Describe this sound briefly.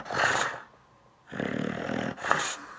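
English bulldog grumbling and growling in a series of drawn-out, throaty noises with short pauses between them: an upset dog's sulking tantrum.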